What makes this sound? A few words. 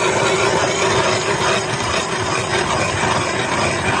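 ice auger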